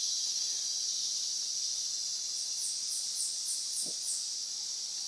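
Steady high-pitched insect chorus, with a run of short high chirps repeating about three times a second through the middle.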